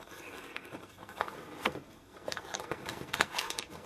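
Cardboard handling: a child's fingers working at a paper advent-calendar door and the small box behind it, a scatter of light taps, scrapes and rustles that cluster together near the end.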